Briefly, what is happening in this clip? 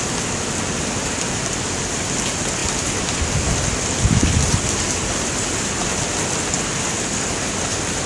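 Steady hiss of a night thunderstorm.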